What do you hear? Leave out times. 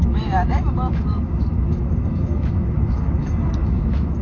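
Steady road and engine noise inside a moving car's cabin, with a woman's voice in a few short stretches.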